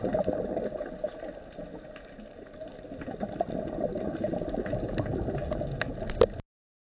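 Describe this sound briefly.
Underwater noise on a scuba dive: bubbling from a diver's exhaled breath in two long surges with a quieter spell between, with scattered clicks.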